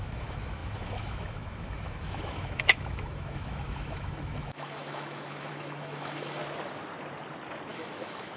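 Wind buffeting the microphone with surf behind it, and one sharp metal click about three seconds in as the T-handle and its locking pin are fitted. About halfway the low wind rumble drops away, leaving a steady hiss of wind and waves.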